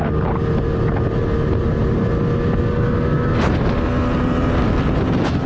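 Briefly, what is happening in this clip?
1987 Yamaha 90 hp two-stroke outboard running at high speed pushing a jon boat, with wind buffeting the microphone.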